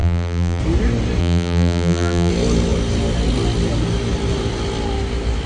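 Steady low rumble of road traffic, with a vehicle engine passing and voices talking in the background.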